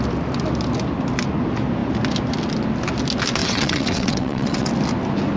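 Steady low outdoor hum with scattered light clicks and rustles.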